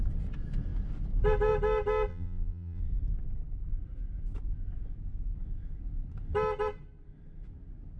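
Vehicle horn heard from inside the cab, sounded in two quick bursts of short toots, about a second in and again about five seconds later, to drive a bull moose off the road.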